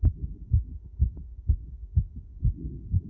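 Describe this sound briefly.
A human heart beating fast and regularly, heard as a quick, even run of low thuds.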